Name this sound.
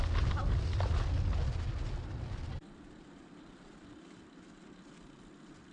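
wind noise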